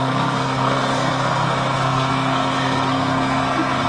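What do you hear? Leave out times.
Scania R580's V8 diesel with a straight-through exhaust, heard from inside the cab, running steadily at an even pitch as the truck pulls uphill.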